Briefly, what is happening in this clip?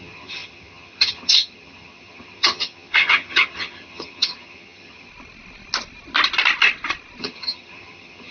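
Scattered knocks and clicks of food and a utensil against a clay cooking pot.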